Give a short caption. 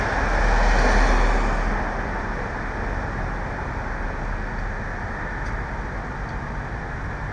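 Motor vehicle sounds: a steady low engine hum.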